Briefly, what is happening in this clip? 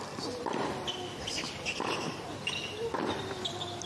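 Tennis doubles rally on a hard court.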